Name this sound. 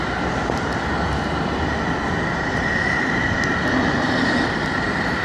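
train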